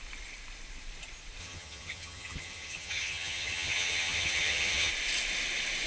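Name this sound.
surf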